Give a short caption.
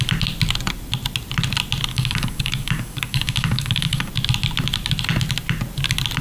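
Continuous typing on a custom mechanical keyboard: a Hiney TKL One, burger top mount with no foam, polycarbonate plate, lubed SP-Star Polaris White linear switches and GMK keycaps, resting on a deskmat. Keystrokes come in a dense stream.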